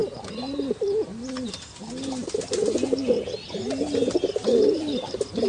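Several pigeons cooing continuously. Each coo is a short rise-and-fall repeated about every half second or so, and a lower and a higher voice overlap.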